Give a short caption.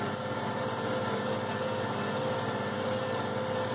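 Tractor engine running steadily under load while pulling a field cultivator, heard from inside the cab.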